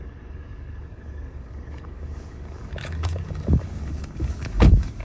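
Low steady rumble inside a parked car's cabin. In the second half come several knocks and clicks, and the loudest is a heavy thump shortly before the end.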